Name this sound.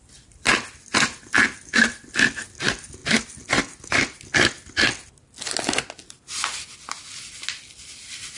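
pepper grinder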